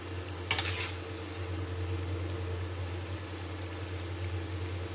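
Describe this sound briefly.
Yeast donuts deep-frying in a pan of hot oil, sizzling steadily over a low hum. A handful of sharp knocks come from a slotted metal spatula striking the pan as the donuts are stirred and turned.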